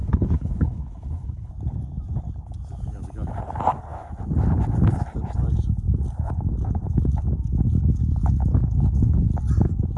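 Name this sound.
wind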